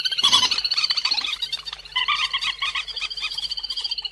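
Recorded calls of the cuốc biển, the bird used as a trapping lure: a dense, rapid chatter of short repeated high notes, with a stronger lower note about half a second in and another near the end.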